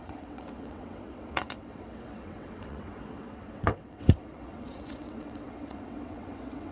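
Pennies clinking and jingling against each other as they are handled and spread out, with two sharper knocks a little after three and a half seconds in.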